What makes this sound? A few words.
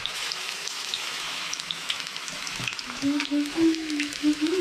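deep frying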